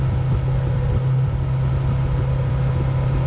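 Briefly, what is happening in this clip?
A vehicle engine running steadily at speed, loud and constant.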